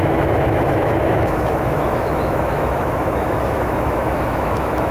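Boeing 717's Rolls-Royce BR715 turbofans heard at a distance on final approach: a steady rumble that drops suddenly in level about one and a half seconds in.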